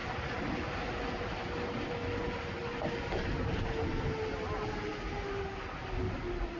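Steady road and wind noise of a vehicle driving at speed, with a faint tone slowly falling in pitch, cutting off suddenly near the end.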